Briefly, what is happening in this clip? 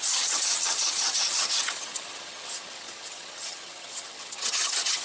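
Machete blade scraping along a thin tree pole.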